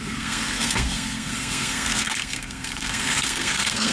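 Food wrappers rustling and crinkling while food is handled, with one sharp click about a second in, over a steady low hum inside a car cabin.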